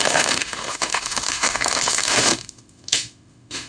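Foil trading-card pack wrapper crinkling and tearing as the pack is opened, dense crackling for about two and a half seconds, then a couple of faint brief rustles.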